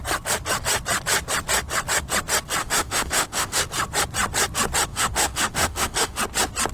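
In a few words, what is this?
hand saw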